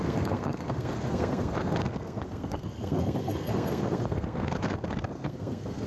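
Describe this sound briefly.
Wind rushing and buffeting over the microphone of a moving motorcycle, mixed with road and traffic noise.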